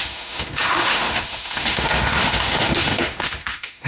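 Plastic protective sheet over a diamond painting canvas rustling and crinkling as hands fold it back and smooth the canvas flat, a run of irregular soft rustles and crinkles.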